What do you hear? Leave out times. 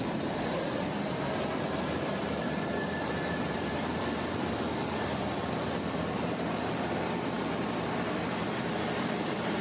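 Rotary water-well drilling rig running: a loud, steady heavy machinery drone from its engine and rotary drive.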